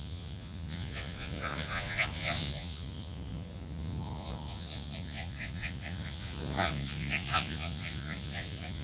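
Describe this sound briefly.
American Bully puppies at play in grass, heard faintly.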